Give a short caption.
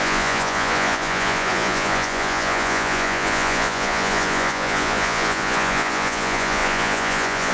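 A large seated audience applauding.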